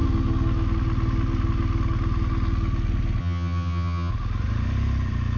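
Motorcycle engine running at low speed on a town street, heard from the rider's position, with the engine note picking up about four and a half seconds in.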